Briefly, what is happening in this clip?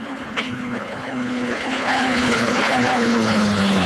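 Two rally cars at racing speed, one after the other. The first approaches and slides past with its engine running hard and tyres hissing on the loose surface.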